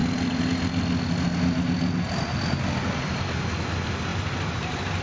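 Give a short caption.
John Deere farm tractor's engine working under heavy load as it drags a weight-transfer sled down a pulling track, the engine note holding steady and climbing through most of the pull.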